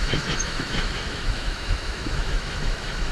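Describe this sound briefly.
Steady wind rumble on the microphone and small waves washing onto a sandy shore, while a conventional saltwater reel is cranked to bring in a hooked fish.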